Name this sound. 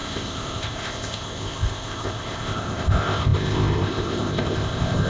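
sewing machine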